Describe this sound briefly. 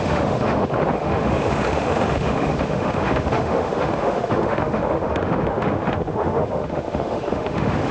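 Motorcycle riding over a rough road: a dense running rumble with road noise.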